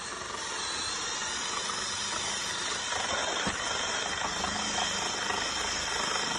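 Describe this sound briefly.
Cordless drill with a long bit boring a bolt hole into a thick wooden beam, running steadily.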